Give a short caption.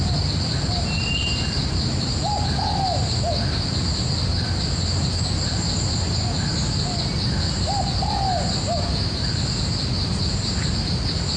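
Forest ambience: insects drone steadily.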